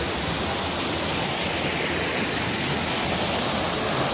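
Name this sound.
waterfall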